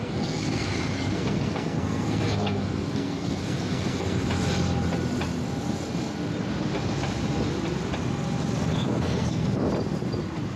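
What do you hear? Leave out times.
Long passenger train of stainless-steel coaches rolling past on the tracks below and drawing away, a steady rumble with wheel clatter and short recurring high tones.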